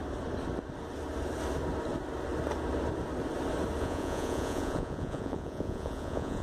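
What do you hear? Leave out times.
Wind buffeting a phone's microphone on a ship's deck at sea, over the steady wash of water along the moving hull, with a low rumble underneath throughout.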